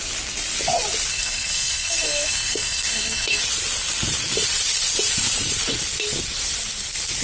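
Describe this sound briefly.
Small fish frying in oil in a metal wok, sizzling steadily while a metal spatula stirs and scrapes the pan. Two sharp metallic clinks of utensil on wok.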